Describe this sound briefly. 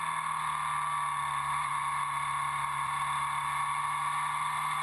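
Ducati Sport 1000's air-cooled L-twin running at steady cruising revs under way, over heavy wind rush on the onboard camera.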